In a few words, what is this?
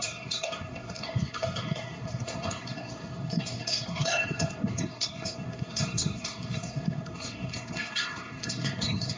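cowbell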